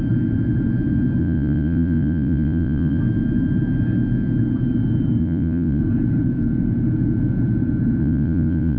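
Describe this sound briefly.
Cabin noise inside a Boeing 767-400ER in flight: a steady deep roar of airflow and jet engines.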